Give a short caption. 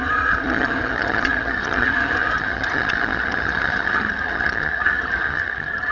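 Snowmobile engine running under way, its pitch rising and falling again and again with the throttle, over a steady high whine and hiss.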